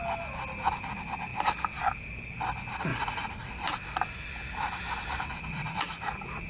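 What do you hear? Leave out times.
A knife slicing carrots on a wooden board.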